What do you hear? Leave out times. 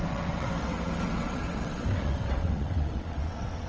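Diesel engines of a wheel loader and tractors working a maize silage clamp, running steadily.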